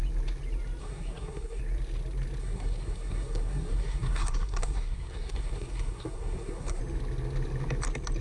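Wind buffeting and road rumble on the microphone of a camera riding on a moving bicycle. A few sharp clicks or knocks come about halfway through and again near the end.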